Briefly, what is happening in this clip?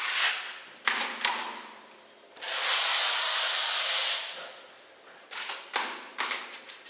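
Steel smoothing blade scraping wet filler across a wall in about a dozen strokes. Each stroke swells into a scrape and ends in a sharp click as the blade comes off or is knocked.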